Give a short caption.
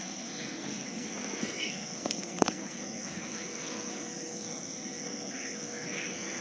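Outdoor park ambience: a steady high-pitched insect drone.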